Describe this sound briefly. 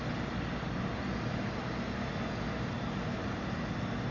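Mobile crane's engine running steadily, a low unchanging drone.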